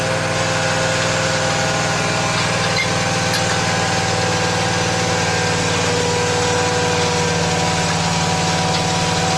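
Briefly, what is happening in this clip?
Trailer-mounted well drilling rig's engine running steadily, with a steady mix of tones.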